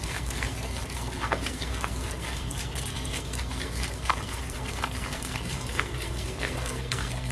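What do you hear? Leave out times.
Small fountain trickling into a stone pond: a steady, gentle splashing of falling water with fine patters of drops.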